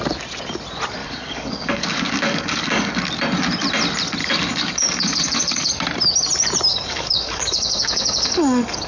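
Alpacas in a pasture: steady rustling and crunching, with an adult alpaca feeding from a bowl, and small birds chirping and trilling in the middle. Near the end comes one short animal call that falls in pitch.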